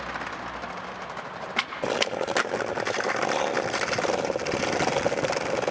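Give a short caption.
Skateboard wheels rolling over brick paving.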